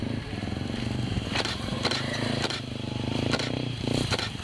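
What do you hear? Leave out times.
A trials motorcycle engine running.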